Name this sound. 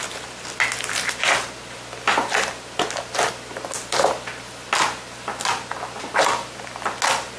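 slime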